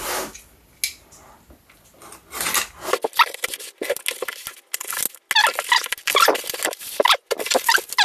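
A cardboard box being opened, its packing tape tearing, then bubble wrap crinkling and rustling as a wrapped package is handled, in dense crackles that grow louder in the second half.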